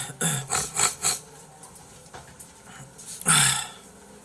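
Modified street cars revving their engines hard, in short loud bursts: several revs in the first second or so and another about three and a half seconds in.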